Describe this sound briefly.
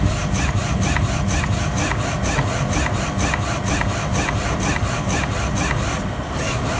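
UV flatbed printer running a print job, its printhead carriage and curing lamp shuttling across the bed.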